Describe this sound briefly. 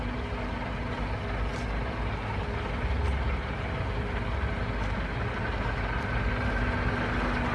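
Scania R124 truck's 12-litre straight-six diesel idling steadily, a steady low hum throughout.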